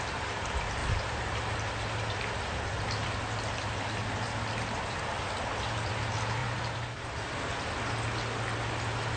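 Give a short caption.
Steady rain falling, an even hiss of drops with a few soft low thumps scattered through it.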